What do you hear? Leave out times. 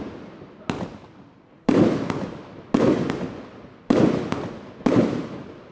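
Aerial firework shells bursting in quick succession.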